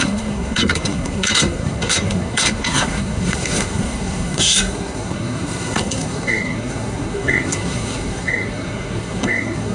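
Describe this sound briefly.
Box-end wrench clinking and clicking irregularly against a stainless exhaust flange nut and pipe as it slips and fails to grip the nut.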